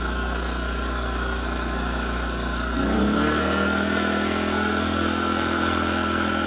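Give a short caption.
Small four-stroke engine of an A-iPower SUA2000 inverter generator running steadily. It has been repaired by cleaning its clogged carburettor main jet and is now running without load.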